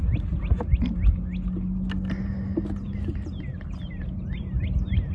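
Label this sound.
bird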